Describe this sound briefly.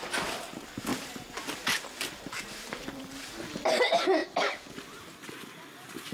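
Snatches of voices, a child's among them.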